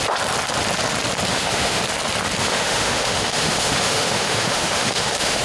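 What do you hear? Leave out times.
Chicken thighs in a thick sauce sizzling and bubbling in a wok over a wood fire: a steady fine crackle of many small pops.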